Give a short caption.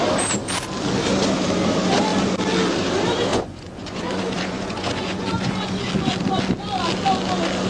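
Police dash-camera audio: indistinct, muffled voices over a steady hum and wind and road noise.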